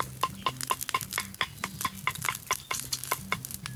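Small open wood fire crackling: faint, sharp, irregular pops, several a second.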